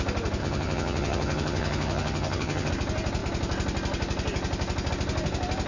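Small engine running steadily, its exhaust beating evenly at about ten beats a second over a low hum.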